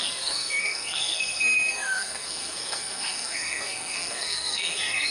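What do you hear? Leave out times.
A steady, high-pitched chorus of insects.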